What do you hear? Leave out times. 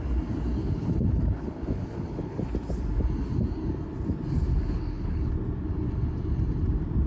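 6.7-litre Power Stroke V8 diesel of a Ford F-350 idling, heard from inside the cab as a steady low rumble, with scattered clicks and knocks.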